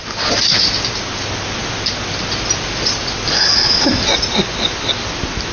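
Small dog sniffing and scrabbling along the floor at the gap beside a clothes dryer, hunting a mouse hidden there, with scattered scuffs and clicks. A short scuffing burst comes about half a second in, and a brief high-pitched sound about three and a half seconds in.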